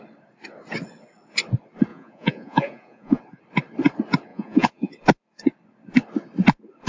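Stylus tapping and clicking on a tablet screen while handwriting: irregular sharp clicks, soft and sparse at first, then louder and coming two or three a second from about four and a half seconds in.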